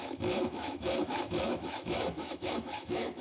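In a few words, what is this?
hand saw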